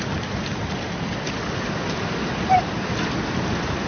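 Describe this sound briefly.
Steady rush of a swollen creek's flowing water.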